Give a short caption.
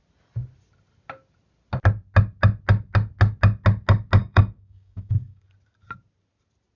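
Wooden mallet striking a chisel to chop a drilled hole in a wooden chair leg out into a mortise. A couple of single taps come first.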